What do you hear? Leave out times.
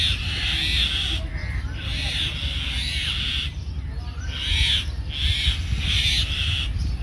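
Birds giving harsh, repeated calls in three bursts of several calls each, over a steady low rumble of wind on the microphone.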